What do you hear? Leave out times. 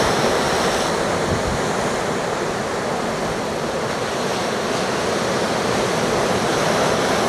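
Surf from a building hurricane swell breaking on a beach.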